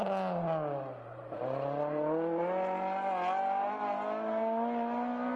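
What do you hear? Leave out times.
Rally car engine at full stage pace.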